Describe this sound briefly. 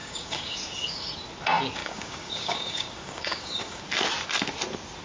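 A handful of sharp wood-on-wood knocks as timber frame members are fitted together.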